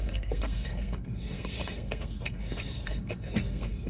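A man chewing a mouthful of chicken sandwich with his mouth closed: faint, scattered soft clicks over a steady low rumble.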